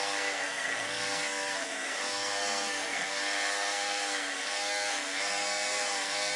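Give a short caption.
Electric hair clippers buzzing steadily.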